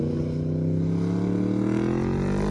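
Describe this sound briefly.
2016 Yamaha R1's cross-plane inline-four running loud through a factory Akrapovic silencer and a titanium decat link pipe, its pitch rising and falling as the revs change.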